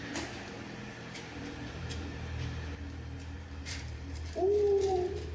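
Elevator arriving after being called: a steady low hum of machinery with a few light clicks, then, about four and a half seconds in, a louder short pitched sound as the doors open.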